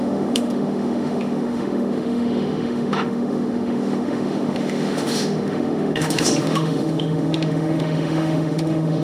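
Whey dripping and splashing back into a pot as handfuls of fresh cheese curds are lifted out and squeezed, with a few small splashes, one about six seconds in. A steady low hum runs underneath.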